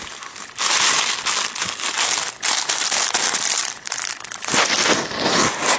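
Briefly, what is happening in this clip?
Crinkling of a baby's soft cloth book as the infant grabs and handles it, in irregular bursts.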